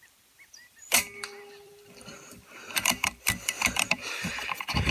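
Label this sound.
air rifle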